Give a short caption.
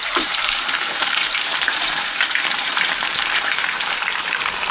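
A whole mochiko-battered fish deep-frying in hot oil in a small saucepan: a steady, dense crackle of bubbling and spattering oil.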